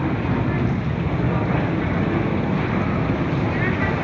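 Flash-flood water rushing along a flooded street, a steady, even rush of flowing water.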